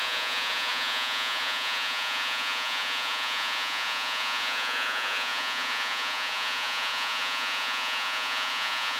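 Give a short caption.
Single-engine propeller plane's engine and propeller droning steadily in cruise, heard from inside the cabin.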